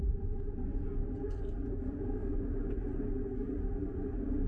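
Paris Métro train running, heard from inside the carriage: a loud, steady low rumble with a droning motor tone.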